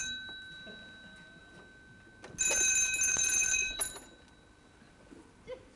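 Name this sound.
telephone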